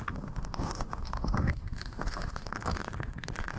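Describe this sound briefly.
Binaural ASMR ear-cleaning sounds: dense crackly scratching and rubbing right at both ears of a binaural microphone, with a low rumble, standing for tentacles cleaning both ears.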